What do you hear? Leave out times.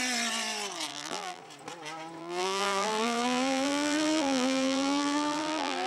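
Sports-prototype race car engine revving hard, its pitch climbing and dropping over and over as the car accelerates and slows through a cone slalom.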